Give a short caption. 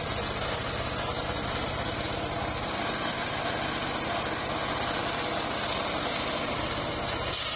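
Homemade circular saw bench ripping timber lengthwise: the large blade hisses through the wood in several long passes. Between the passes the machine runs on with a lower, steadier hum while the blade spins free.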